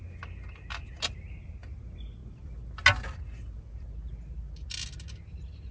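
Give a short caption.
Sharp clicks and knocks of wooden easel rails and small metal bolts being handled and fitted together during assembly.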